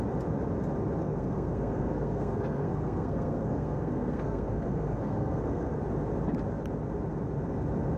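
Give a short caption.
Steady cabin noise of an airliner in flight: engine and airflow noise heard inside the passenger cabin, deep and even.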